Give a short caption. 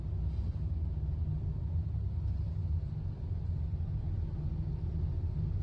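Steady low rumble of a car driving slowly, heard from inside the car: road and wind noise.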